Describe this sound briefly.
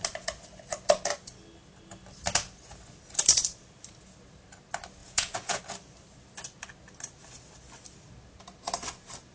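Irregular sharp clicks and taps of fingers and a small screwdriver on the plastic underside of a Dell Studio laptop, as the screws of its bottom access panel are taken out.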